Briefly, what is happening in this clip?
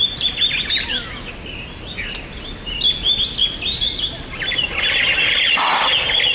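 Impala alarm calls: loud, explosive chuffs given on detecting a predator. There are five short chuffs.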